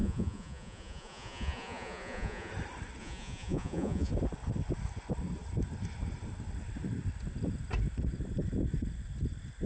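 Wind buffeting the microphone in irregular low gusts that rise and fall.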